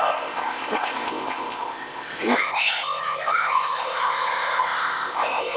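Many young girls' voices calling out and chattering over each other, growing louder and higher-pitched from about two and a half seconds in.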